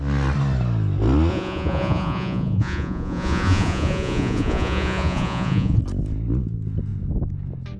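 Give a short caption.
Dirt bike engines revving up and down again and again, the pitch rising and falling in repeated sweeps as the bikes are ridden over jumps.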